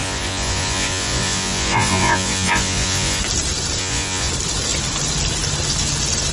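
Cabbage-and-egg pizza base frying in a non-stick pan on a gas hob, a faint steady sizzle. A few light clicks sound a little over one and a half seconds in and again about two and a half seconds in.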